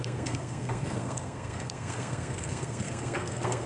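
Pages of a Bible being leafed through at a lectern: irregular sharp paper flicks and rustles over a low, steady hum.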